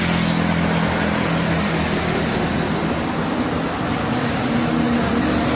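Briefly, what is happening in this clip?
Road traffic passing on a wet road: the engines of cars, motorbikes and trucks over a steady hiss of tyres on the wet surface.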